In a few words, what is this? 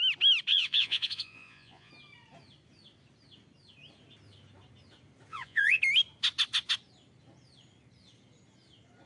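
babbler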